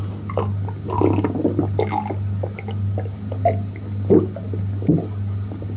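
A man gulping a drink from a small glass, with faint swallowing sounds, then a loud short breath out about five and a half seconds in and a sharp knock as the glass is set down near the end. A steady low hum runs underneath.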